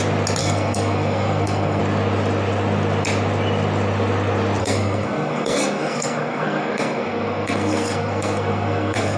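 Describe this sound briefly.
Long metal spoon stirring a stainless steel saucepan of thickening custard milk, with irregular sharp clinks of the spoon against the pan.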